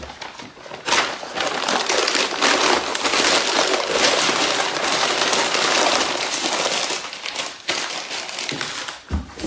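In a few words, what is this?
packing paper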